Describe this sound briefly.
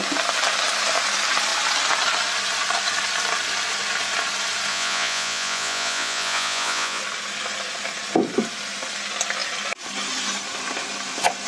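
Chopped onion, carrot and garlic sizzling in a steel pot.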